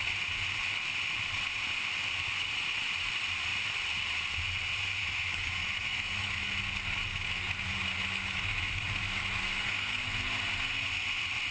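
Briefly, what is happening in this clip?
Honda Civic driving, heard as a steady, loud wash of wind and road noise with the engine's pitch drifting gently up and down underneath.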